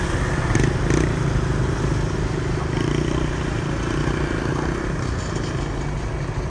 Soundscapes > Urban
Giao Thông Tại Cổng Khu Công Nghiệp Bình Hoà - Trafic Front Of Khu Công Nghiệp
Trafic front of Khu Công Nghiệp Bình Hoà. Record use iPhone Plus 7 Plus smart phone 2025.11.21 14:45
car, motorcycle, road, trafic, trafico, truck